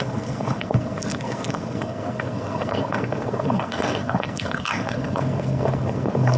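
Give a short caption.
A person chewing and biting mouthfuls of rice and matar paneer curry, eaten by hand, close to the microphone: irregular wet mouth clicks and chewing sounds with occasional sharper crunches.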